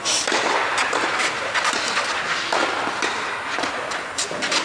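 Tennis balls struck by rackets during a doubles rally: a series of sharp pops in a large indoor tennis hall, the loudest about half a second in, with fainter hits between.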